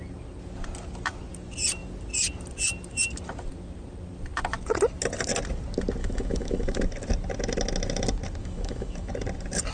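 A blank key being twisted and rocked back and forth in a pin-tumbler lock to press impression marks from the pins. It makes scattered small metallic clicks, a run of fast rattling in the middle, and a couple more clicks near the end.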